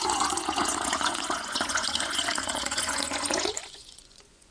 Sound effects > Objects / House appliances
Pouring water into a glass
Sound of water being poured into a glass. Recorded by me in a quiet environment with clear, close-up audio.
kitchen, fill, glass, water, liquid, pouring